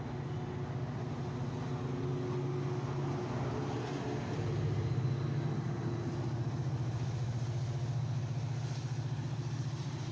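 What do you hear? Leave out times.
Diesel locomotive of a Metra commuter train pushing its bilevel coaches away under power.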